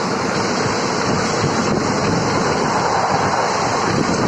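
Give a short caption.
Steady rush of wind and running noise from a passenger train travelling at high speed, heard at an open coach window with wind buffeting the microphone.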